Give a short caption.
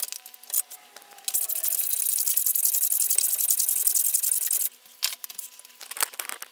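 Woodworking at a bench vise: a run of clicks and knocks as boards are handled and clamped.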